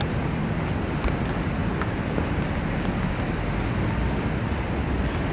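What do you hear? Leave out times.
Steady rain falling on wet tarmac, an even hiss with occasional sharp drop ticks.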